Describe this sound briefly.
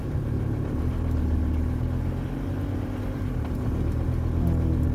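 Camper van's engine running steadily at low revs, heard from inside the cab while the van is slowly manoeuvred.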